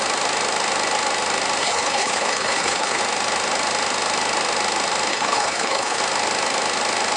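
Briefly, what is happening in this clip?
Film projector running steadily: an even, unchanging mechanical whirr from its motor and film-advance mechanism.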